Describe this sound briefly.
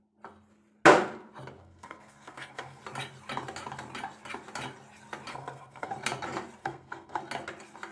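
Wire whisk clattering against the sides of a metal bowl as semolina cake batter is stirred.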